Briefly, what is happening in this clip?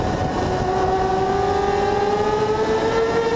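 Sport motorcycle engine held at high revs at speed, a steady high-pitched drone, with wind rushing over the microphone.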